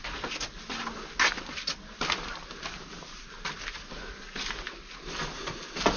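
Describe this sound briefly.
Irregular footsteps and scuffing, with soft rustling and scattered sharp clicks.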